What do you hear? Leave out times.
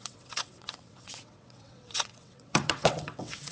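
Newsprint paper rustling and crinkling as small cut pieces are handled and pressed onto a collage, with many short sharp clicks and crackles.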